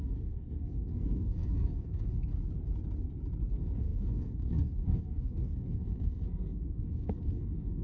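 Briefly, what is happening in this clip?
Road noise heard inside a vehicle's cab while driving on a gravel road: a steady low rumble of tyres on gravel and engine, with a few faint sharp ticks.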